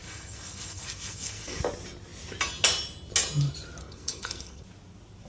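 A wall being wiped by hand, a soft rubbing, then several sharp knocks and clatters as art panels are handled and hung on the wall, loudest about three seconds in.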